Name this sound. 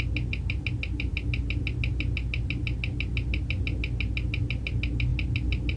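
watch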